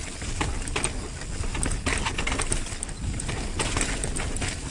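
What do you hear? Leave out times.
Wind buffeting the microphone on a mountain bike as it rides down a dry, rocky dirt trail, with the tyres crunching and the bike rattling and clattering over rocks and ruts.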